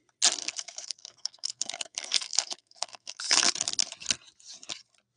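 Cellophane wrapper of a trading-card cello pack crinkling and tearing as it is opened, in several short spells, the loudest about three and a half seconds in.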